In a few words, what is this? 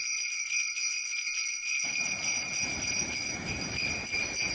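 sleigh bells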